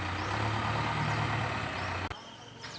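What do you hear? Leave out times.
Heavy diesel engine running steadily with a low hum.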